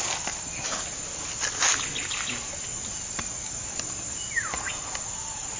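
Steady high-pitched drone of insects, with two short falling whistles and a sharp click about one and a half seconds in.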